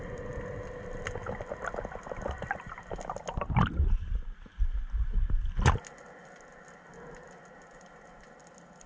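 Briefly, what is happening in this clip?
Underwater noise picked up by a diver's camera: a low rumble of water and movement with a faint steady hum and scattered clicks.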